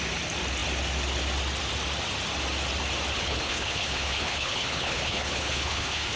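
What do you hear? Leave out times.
Heavy rain falling steadily on pavement, lawns and trees in a storm, an even hiss.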